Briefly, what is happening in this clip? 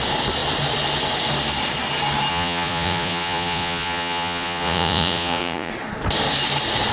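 Table saw running and ripping a sheet of OSB: a loud, steady machine noise with a high whine.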